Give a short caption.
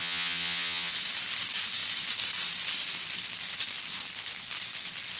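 Poha and potato tikkis shallow-frying in a little oil on a nonstick tawa: a steady sizzle, with a few soft knocks.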